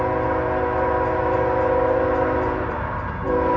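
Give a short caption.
Air horn of the lead CSX GE ES44AH diesel locomotive sounding a series of long and short chord blasts, the warning for the road crossings ahead. A low diesel rumble runs underneath.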